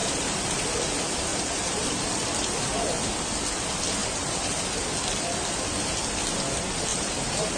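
Heavy rain falling steadily on stone paving, a dense, even hiss of drops.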